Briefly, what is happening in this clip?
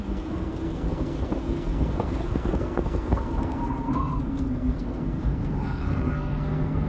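2002 Acura RSX's four-cylinder engine heard from inside the cabin under hard track driving, its note climbing and dropping again and again through the corners, over steady road and wind rumble.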